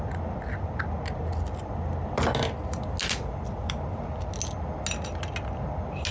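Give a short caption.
Small metal parts of an Abu Garcia Ambassadeur 2500C baitcasting reel clicking and clinking as they are handled and set into metal parts cups, with tweezers and a screwdriver tapping against them. The clicks come irregularly, some with a brief ring, over a steady low hum.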